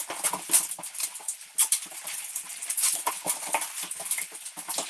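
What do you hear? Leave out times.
Dogs' claws clicking and tapping irregularly on a bare subfloor as the dogs walk about.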